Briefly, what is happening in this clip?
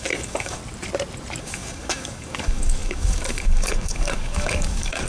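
A Doberman gnawing on a raw frozen pig's foot: irregular crunching bites and sharp clicks of teeth on bone.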